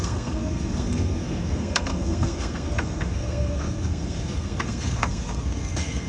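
Scattered light clicks and knocks of a gloved hand working on parts under a car's engine and transmission, over a steady low rumble.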